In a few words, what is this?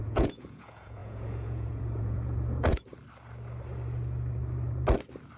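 pistol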